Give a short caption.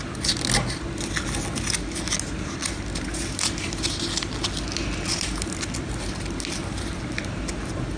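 Origami paper being folded and creased by hand: faint, irregular crinkling and rustling with scattered small crackles as the folds are pressed, over a low steady hum.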